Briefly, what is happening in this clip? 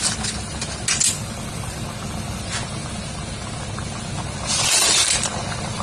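A utensil scraping and knocking in a wok of simmering sauce.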